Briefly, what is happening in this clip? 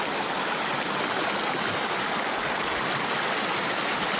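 Mountain creek running over rocks and through shallow riffles.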